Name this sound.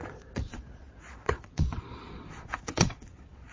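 booster pack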